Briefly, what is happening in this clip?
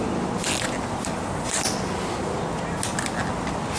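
Ceremonial guards handling an M14-style rifle during the inspection.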